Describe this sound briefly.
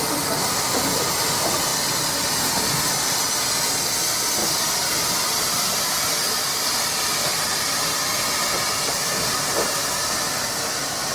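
Beyer Peacock 0-6-0T narrow-gauge steam locomotive hissing steadily as it moves slowly past, steam escaping from its open cylinder drain cocks.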